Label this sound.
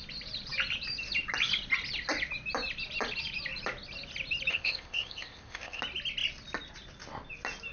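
chicken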